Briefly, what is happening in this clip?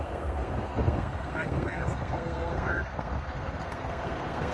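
A muffled stretch.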